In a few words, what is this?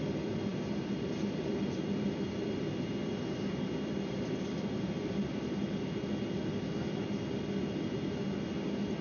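airliner cabin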